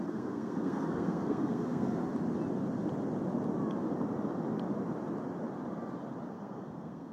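Breaking waves washing up the beach, mixed with wind noise: a steady rush that slowly fades over the last few seconds.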